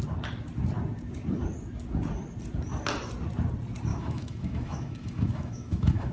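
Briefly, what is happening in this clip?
Horse cantering on soft arena footing under a rider.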